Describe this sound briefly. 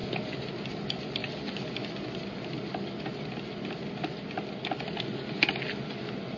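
Scattered light clicks and taps of a hand tool working the oil pan bolts loose on a 9G-Tronic automatic transmission, irregular rather than a steady ratchet rhythm, over a low steady hiss.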